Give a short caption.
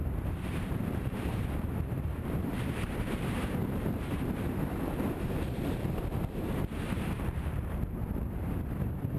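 Loud, steady wind buffeting the microphone of a skier's camera at speed on a fast downhill run, with the hiss of skis on snow mixed in.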